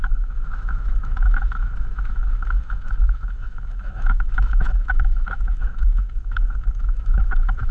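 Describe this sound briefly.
Mountain bike rolling fast down a rocky dirt trail: a steady rush of wind on a helmet-mounted camera microphone, with tyre rumble and frequent rattles and knocks as the bike hits rocks and bumps.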